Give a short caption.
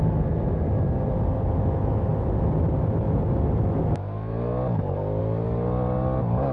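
Ducati Diavel V4's V4 engine and exhaust running at a steady cruising speed with wind rush.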